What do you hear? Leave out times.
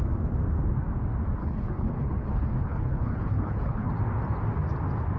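Airbus A330-300 freighter's Rolls-Royce Trent 700 jet engines at climb thrust just after takeoff, heard as a deep, steady rumbling roar from the climbing airliner.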